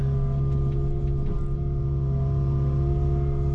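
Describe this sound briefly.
Kubota KX057-4 excavator's diesel engine running steadily, an even hum that holds one pitch.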